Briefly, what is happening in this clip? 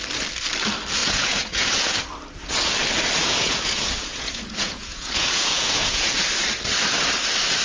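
Packing cushioning material crinkling and rustling as it is crumpled and stuffed into a cardboard shipping box, in irregular bursts with short pauses.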